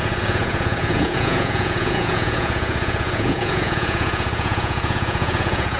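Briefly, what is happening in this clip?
TVS Apache RTR 310's single-cylinder engine idling steadily through its exhaust.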